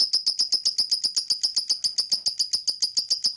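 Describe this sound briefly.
Fischer's lovebirds chattering in the long, rapid trill called ngekek.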